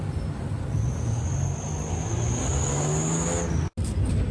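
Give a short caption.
Vehicle engine running with road and traffic noise, heard from aboard a moving vehicle. Its pitch rises as it speeds up.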